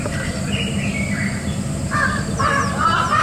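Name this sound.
bird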